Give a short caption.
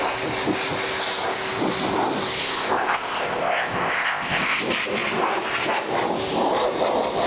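MetroVac Revolution car dryer running on one of its two motors, a steady rush of blown air with a constant low whine underneath.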